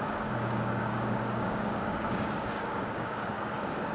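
Loud, steady road and wind noise inside a moving truck, with the engine's low hum underneath.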